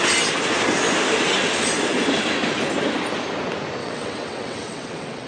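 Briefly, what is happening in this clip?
Freight cars of a passing train rolling through a grade crossing at speed: a steady rumble of steel wheels with rapid clicking over the rail joints.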